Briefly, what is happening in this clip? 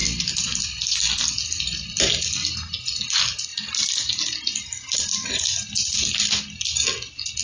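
Chicken nuggets shallow-frying in hot oil in a pan, sizzling and crackling, with a metal spatula scraping and clicking against the pan as they are turned.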